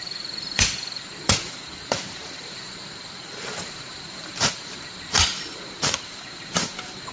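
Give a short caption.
Machete slashing through grass and weeds.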